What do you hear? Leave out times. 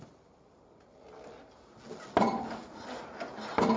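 Yanmar SS11C diesel tiller engine being hand-cranked.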